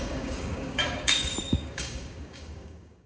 Soundscapes > Urban
A Glass Dropped Outdoors
Snippet from a field recording in Barcelona. Not perfect, but it makes for a funky loop I think.
bouncing, street, dropped, barcelona, shattered, broken, floor, dropping, breaking, fall, falling, glass, urban, shattering